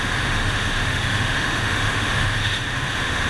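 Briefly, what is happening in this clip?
Light propeller airplane's engine and propeller droning steadily in flight, with no change in pitch or level.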